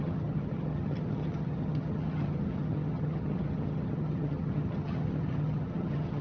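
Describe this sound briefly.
A steady, even low hum, like an engine or machinery running, over faint background noise.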